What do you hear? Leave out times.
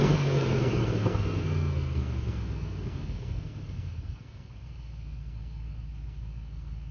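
Pontiac GTO V8 through its stock exhaust with the factory Sport Appearance Package mufflers (Magnaflow-made GMPP).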